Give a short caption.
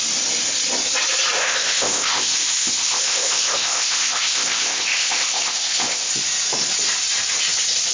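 Compressed-air blow gun hissing steadily as it blows dust off an air-filter box.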